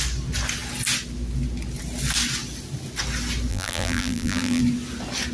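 Footsteps and rustling of the handheld phone as someone walks on a hard floor, a soft knock or scuff every half second or so, over a faint low hum that comes and goes.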